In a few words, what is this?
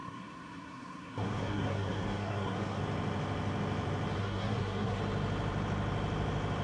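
excavator engine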